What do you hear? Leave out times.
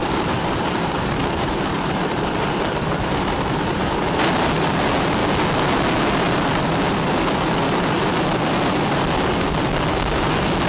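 Fireworks finale: a rapid, overlapping barrage of shell bursts, loud throughout.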